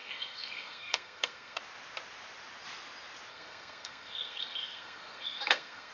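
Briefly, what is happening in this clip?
Forest ambience: a steady hiss with short bird chirps now and then, and a few sharp clicks and taps of tableware at a camp table.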